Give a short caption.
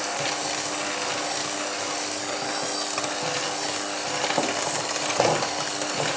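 Bosch 300 W electric hand mixer running at a steady pitch, its beaters churning a thick cookie batter in a bowl.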